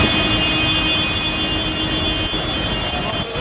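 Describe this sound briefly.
Vehicle horns sounding in long, held blasts over the running engines of road traffic and tractors.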